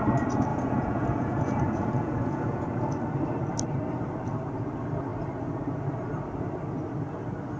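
Distant military helicopter flying over, a low rumble of engine and rotors that slowly fades as it moves away.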